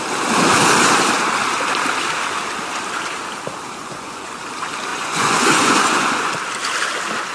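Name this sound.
ocean waves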